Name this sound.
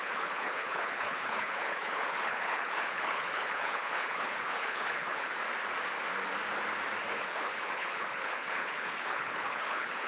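applause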